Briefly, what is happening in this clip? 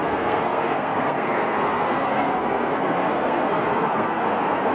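A large boxing-match crowd cheering as one steady, unbroken wash of noise.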